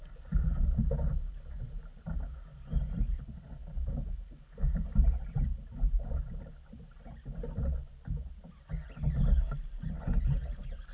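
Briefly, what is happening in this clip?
Gusty low rumble of wind on the microphone and water slapping against the hull of an inflatable boat on a choppy sea.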